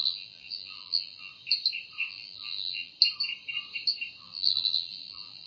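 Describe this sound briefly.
Steady chorus of cicadas, a fast pulsing buzz in two high bands.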